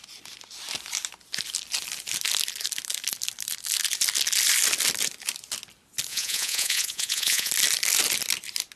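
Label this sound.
card pack wrapper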